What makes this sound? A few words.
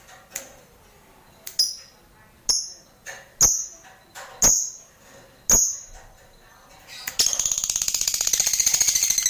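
lovebird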